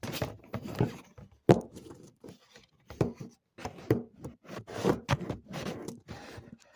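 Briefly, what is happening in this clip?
Foil snack bag of Doritos Dinamita Sticks crinkling and tearing as it is opened and handled. Scattered sharp crackles come first.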